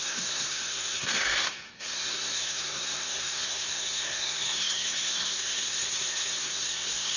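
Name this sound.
drywall saw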